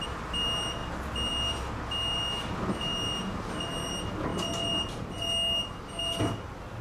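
Tram's door warning signal: a high, clear beep repeating a little faster than once a second, about eight times, ending with a thump near the end.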